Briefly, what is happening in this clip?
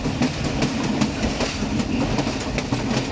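Passenger train coach running along the track: a steady rumble of wheels on rail with frequent clickety-clack of the rail joints, heard from the rear of the train.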